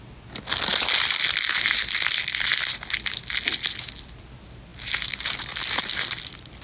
Crinkling up a foil wrapper